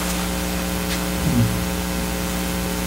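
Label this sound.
mains hum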